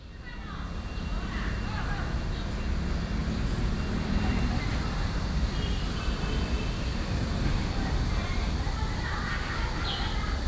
Zhongxiao St., Yingge Dist. - small Park
small Park, Bird calls, Traffic Sound
Binaural recordings
Sony PCM D50 + Soundman OKM II
Yingge District, New Taipei City, Taiwan, 20 June 2012